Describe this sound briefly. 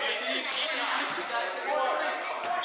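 Players' voices calling out in a reverberant gymnasium during a volleyball game, with repeated sharp impacts of the ball being hit and bouncing on the hardwood floor.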